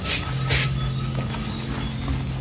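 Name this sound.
chirping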